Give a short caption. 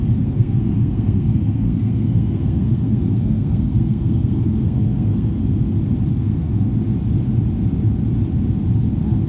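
Steady low rumble inside the cabin of a Boeing 777-300ER climbing after takeoff: its GE90-115B engines and the airflow over the fuselage, heard from a window seat beside the wing.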